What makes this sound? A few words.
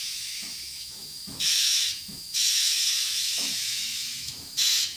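compressed air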